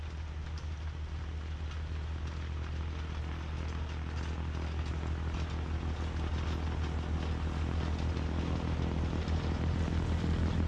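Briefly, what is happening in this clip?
Kioti DK40se tractor's diesel engine running under load with its PTO-driven snowblower throwing snow, growing louder as it approaches.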